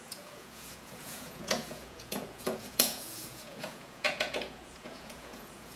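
Handling noise from a microphone cable: a scattered run of short clicks and light knocks over about three seconds, starting about one and a half seconds in.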